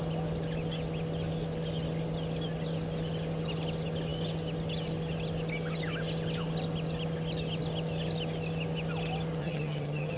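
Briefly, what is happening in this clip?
Many birds chirping and chattering in rapid, overlapping short calls over a steady low electrical hum.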